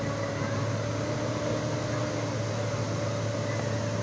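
Police water cannon truck spraying its wide 'water wall' pattern: a steady hiss of water under the even hum of its pump engine running at constant speed.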